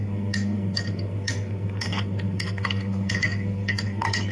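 A metal spoon stirring in a glass mug of hot water, clinking against the glass a few times a second in an uneven rhythm, over a steady low hum.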